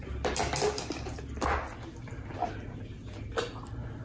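Kitchen shears and a chef's knife being handled around a plastic cutting board and stone countertop: a few short clatters, then one sharp knock about one and a half seconds in, and a couple of lighter clicks afterwards.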